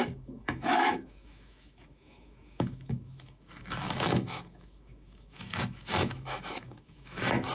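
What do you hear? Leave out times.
Kitchen knife slicing a raw banana blossom thinly on a chopping board.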